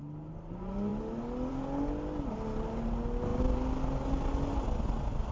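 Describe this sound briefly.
Turbocharged B58 inline-six of a 2022 BMW M340i xDrive on its stock intake, heard from inside the cabin, accelerating under load.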